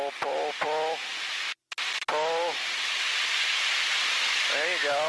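Wordless vocal exclamations over an aircraft intercom: four short sounds at a steady pitch, then two drawn-out rising-and-falling ones. A steady hiss of cockpit noise runs underneath, and the intercom cuts out for a moment about one and a half seconds in.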